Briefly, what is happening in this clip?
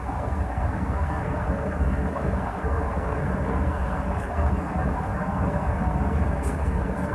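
Balushahi dough rounds frying in hot oil in a kadhai on a low flame: the oil bubbles around them with a faint, steady sizzle.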